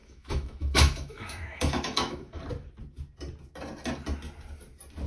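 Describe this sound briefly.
Flat-blade screwdriver prying and knocking at a piece inside a ceiling exhaust fan's sheet-metal housing: a series of sharp clicks and knocks.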